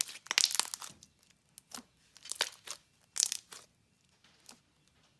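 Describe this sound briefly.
Hands squishing and poking a thick basic slime topped with foam beads.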